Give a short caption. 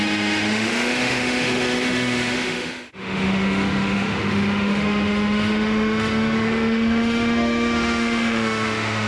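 Diesel garden pulling tractor engine running hard at high revs while pulling a sled. Its pitch sags a little mid-pull and climbs again.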